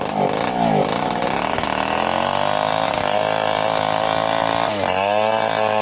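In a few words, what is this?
chainsaw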